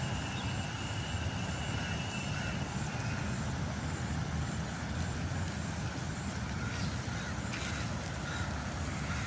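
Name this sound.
ambience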